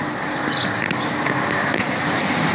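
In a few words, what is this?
ambience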